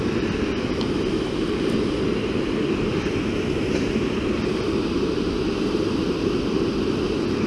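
Steady rush of fast river water pouring through the outflow below a dam, an even noise with no let-up.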